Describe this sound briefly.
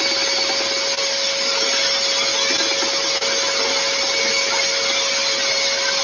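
Scroll saw running with its blade cutting through a timber board.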